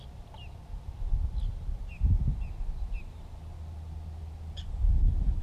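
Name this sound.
bird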